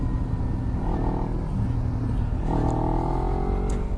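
Carbureted Kawasaki Ninja motorcycle engine running steadily while riding at road speed, with heavy wind noise on the microphone.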